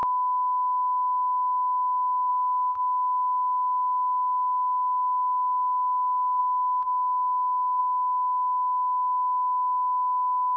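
Steady 1 kHz test-tone beep, the reference tone that goes with TV colour bars, one unbroken pitch with a tiny click and dip about every four seconds.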